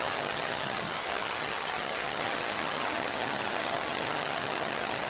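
Heavy downpour of rain, a steady, even hiss.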